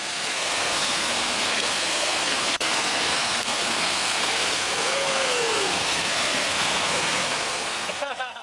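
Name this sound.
river rapids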